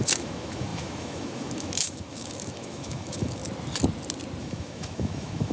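Dry twigs and sticks being piled onto a rock: scattered sharp cracks and clatters of brittle wood. The loudest comes about a third of a second in, with another cluster near two seconds and more around four seconds.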